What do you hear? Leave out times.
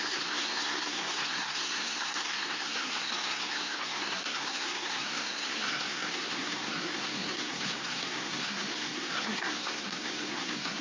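Steady rain falling during a thunderstorm, with many sharp ticks of drops striking nearby surfaces.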